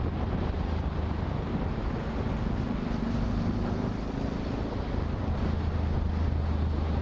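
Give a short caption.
Motorcycle engine running under way in traffic, its note steadying and shifting as the rider speeds up and eases off, with road and wind noise on the microphone.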